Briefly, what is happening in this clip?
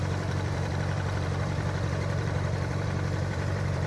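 Allis-Chalmers G tractor's small four-cylinder gasoline engine running with a steady, even hum while the tractor drives slowly.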